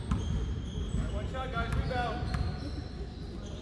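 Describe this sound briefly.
A basketball bouncing on a wooden sports-hall floor during play, with scattered sharp thuds and players' shouts.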